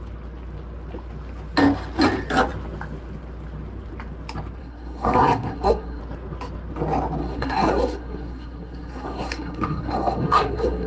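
A long metal spoon scraping and stirring thick haleem in an aluminium pot, in four short bouts of rasping.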